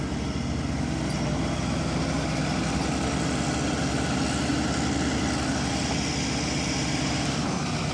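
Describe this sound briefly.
Heavy diesel engines of Caterpillar earthmoving machines running steadily.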